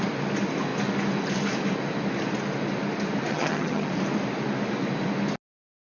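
Water splashing and sloshing as a young sea otter swims and paddles in a shallow tub, with sharp splashes scattered through it over a steady low hum. It cuts off suddenly near the end.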